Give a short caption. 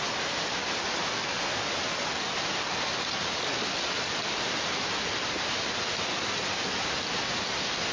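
Steady, even hiss of background noise, with no distinct calls or knocks.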